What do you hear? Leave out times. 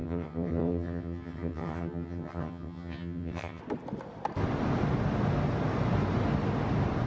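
Skateboard wheels rolling over pavement, broken by sharp clacks of the board's tail popping and the wheels landing, several times.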